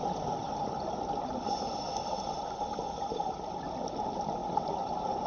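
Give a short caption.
Underwater ambience in a strong current: a steady rush of water noise.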